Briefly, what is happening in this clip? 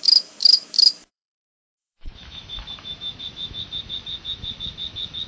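Crickets chirping in two separate runs.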